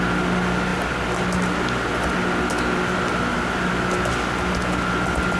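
Steady hum and hiss of a running wall-mounted fan, with a thin steady high-pitched whine and a few faint light clicks scattered through.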